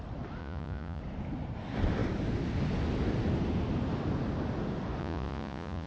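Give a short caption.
Waves breaking on the beach.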